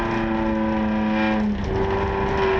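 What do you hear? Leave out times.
Honda Civic ice racer's engine running hard, heard from inside the cabin, its revs held high and wavering as the car is driven.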